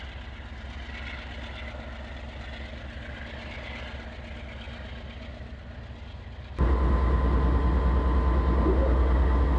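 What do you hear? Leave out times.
GE AC4400CW diesel locomotive working under throttle, fairly quiet.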